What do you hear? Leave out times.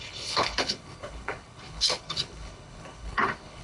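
Tarot cards being handled on a table: irregular light taps and clicks as cards are drawn, turned and laid down, with a couple of short swishes of cards sliding.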